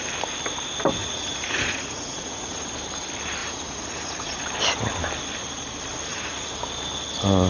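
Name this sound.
insects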